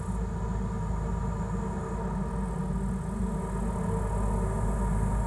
small omni mics in two metallic tubes - remains from some kind of soviet kindergarten "toys"
Utenos apskritis, Lietuva, 19 August 2019, ~18:00